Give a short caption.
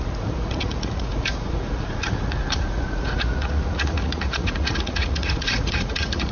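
Wood campfire crackling.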